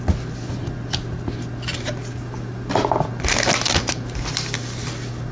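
Hands handling a stack of Panini Prizm football trading cards, with soft clicks and slides of card on card. About three seconds in comes a louder burst of rustling and crinkling as a foil-wrapped card pack is picked up.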